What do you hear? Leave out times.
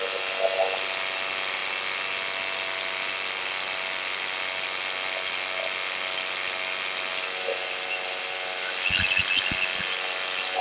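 Paramotor engine and propeller droning steadily in flight.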